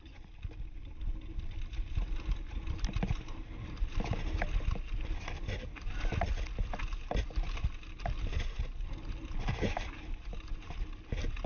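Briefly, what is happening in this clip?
Mountain bike rolling down a rocky gravel singletrack: a constant low rumble of wind on the microphone, with tyres crunching over stones and the bike rattling and clicking over the bumps.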